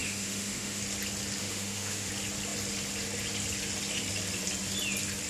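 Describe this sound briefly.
Steady trickle of water running into a koi pond over a low, steady hum.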